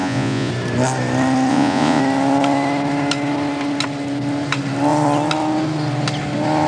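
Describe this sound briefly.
A Fiat Uno race car's engine revving up and down as the car is driven hard through a cone slalom, with tyres squealing at times.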